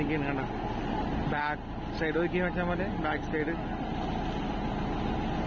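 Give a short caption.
Small wooden motor boat's engine running steadily while under way, a constant low drone.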